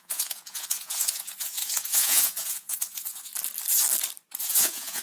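Clear plastic bag crinkling and crackling in quick spurts as it is handled and pulled off a pouch, loudest about three and a half seconds in.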